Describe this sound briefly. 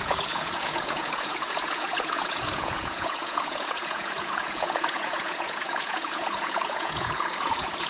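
Shallow rocky stream running and trickling over stones, a steady rushing water sound, with a few soft low thumps scattered through it.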